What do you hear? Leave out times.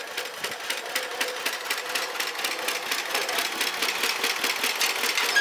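John Deere 50's two-cylinder engine running with a steady, even putt-putt as the tractor drives.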